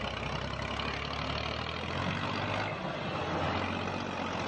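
Massey Ferguson 135 tractor's three-cylinder diesel engine running steadily.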